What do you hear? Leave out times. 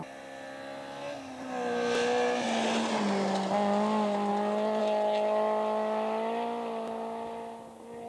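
Rally cars at full throttle on a gravel special stage, engines revving high.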